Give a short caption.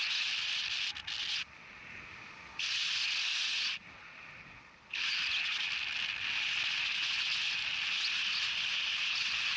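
Wind rushing over an action camera's microphone in paraglider flight.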